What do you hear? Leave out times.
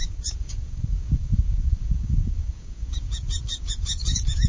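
Bouts of rapid, high-pitched chattering bird calls over a low wind rumble on the microphone.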